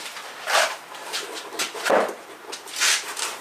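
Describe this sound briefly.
Packing foam blocks being pulled off a metal hitch adapter and moved about: a series of short rubbing and scraping noises.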